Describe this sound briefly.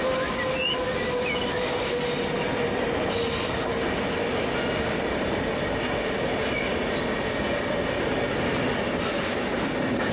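HO-scale model electric trains running on the layout's track: a steady rattle of small wheels on rail under a faint motor whine that slowly shifts in pitch, with scattered clicks.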